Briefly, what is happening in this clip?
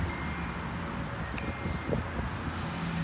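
Backyard ambience: a steady low rumble of wind on the microphone.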